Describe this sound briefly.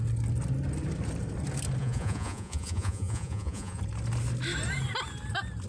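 Vehicle engine and drivetrain heard from inside the cabin as it drives slowly along a muddy dirt trail: a steady low drone that rises and falls a little with the throttle, with tyre and road noise underneath.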